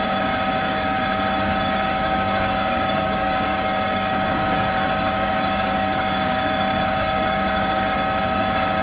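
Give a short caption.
Steady hum with a hiss underneath and several fixed whining tones, unchanging throughout.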